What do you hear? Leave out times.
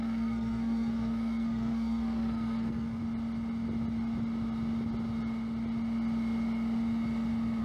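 Cummins six-cylinder turbo diesel engine of a bucket truck running steadily, with a strong, even whine over the engine sound.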